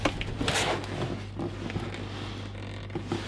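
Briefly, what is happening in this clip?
Cardboard packaging rustling and scraping as a box's flaps are pulled open and the inner cardboard tray is lifted out, with a few sharp clicks and rubs.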